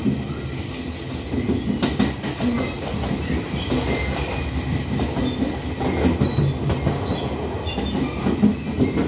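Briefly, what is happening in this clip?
Folding-door Chu-kuang express passenger coach running along the line, heard from inside by the window: a steady rumble of wheels on rail with scattered clicks.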